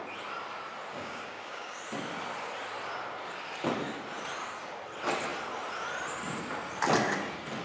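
Electric 2WD radio-control buggies racing on a carpet track: motors whining up and down in pitch, with three sharp knocks from the cars hitting the track, about four, five and seven seconds in.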